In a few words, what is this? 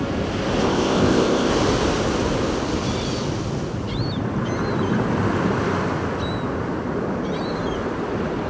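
ocean waves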